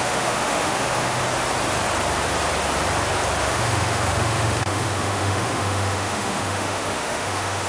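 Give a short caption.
River water rushing over rocks in shallow rapids: a steady, even rush with no change in level.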